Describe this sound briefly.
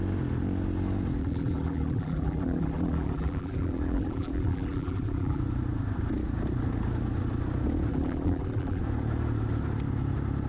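2019 Husqvarna FC450's single-cylinder four-stroke engine running hard under race load through an FMF titanium silencer, the revs rising and falling a little as the throttle is worked on a dirt trail.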